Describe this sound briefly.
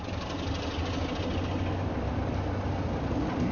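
Diesel-hauled heritage train passing close by.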